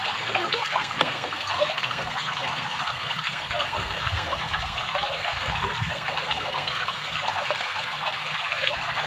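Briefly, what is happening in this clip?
Steady trickle of running water.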